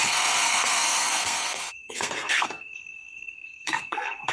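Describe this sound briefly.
Khichdi cooking in a pot: a spoon stirring and clinking against the pot over a steady sizzle.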